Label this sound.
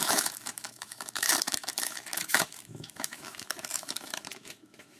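card pack wrapper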